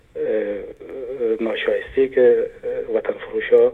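Speech only: a person talking steadily in Dari, sounding thin and narrow like a voice coming in over a telephone line.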